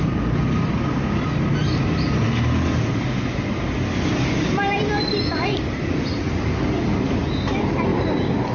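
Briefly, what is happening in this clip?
The small plastic wheels of a child's bicycle with training wheels and a toddler's ride-on toy roll over rough concrete, making a steady rumble.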